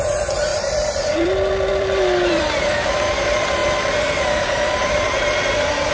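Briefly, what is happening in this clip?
Electric motors of a Huina 1593 1/14-scale RC excavator whining steadily as it works its boom and bucket in dirt.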